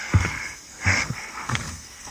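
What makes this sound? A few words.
footsteps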